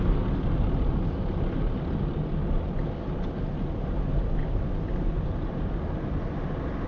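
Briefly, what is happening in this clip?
City road traffic heard while riding a bicycle: a steady noisy rumble with a heavy low end.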